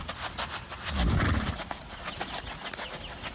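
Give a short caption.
A horse walking on sand footing: soft hoof steps.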